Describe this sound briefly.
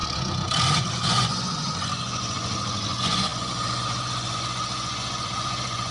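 Caterpillar D3C bulldozer's diesel engine running just after being started, its injector pipes freshly refitted.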